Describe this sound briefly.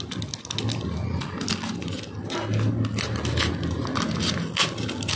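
Paper wrapping crinkling and tearing in irregular crackles as a small wrapped toy is unwrapped by hand.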